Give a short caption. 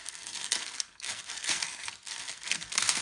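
Clear plastic bag crinkling in a string of irregular bursts as it is handled and cut open at one end.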